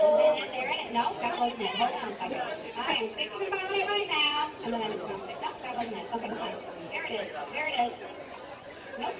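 Indistinct voices, several people talking at once.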